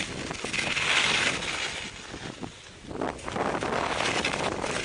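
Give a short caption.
Skis scraping and hissing across snow while turning through moguls, a swell of scraping with each turn, about a dozen in all, mixed with wind noise on the microphone.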